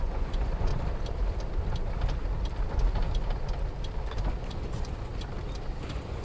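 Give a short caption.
Steady low rumble of outdoor wind and handling noise on a handheld camera's microphone while walking, with many scattered light clicks and taps.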